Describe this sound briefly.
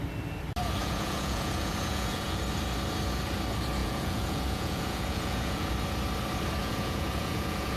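Heavy diesel engine of a truck-mounted concrete pump running steadily at a construction site.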